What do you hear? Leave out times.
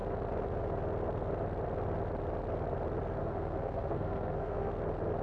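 Cessna 172's piston engine and propeller droning steadily in flight, heard inside the cabin, with one steady humming note over a low rumble.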